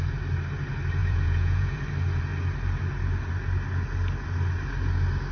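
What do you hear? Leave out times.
Heavy diesel engines of semi trucks running at low speed as they drive slowly past, a deep pulsing rumble.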